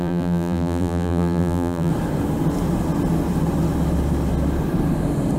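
Forge fire running with a steady rushing hum and low rumble from its blower.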